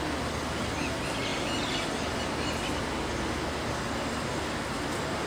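Steady low rumbling outdoor background noise, an even din with no distinct events.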